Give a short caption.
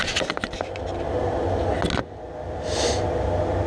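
Handling noise on a workbench.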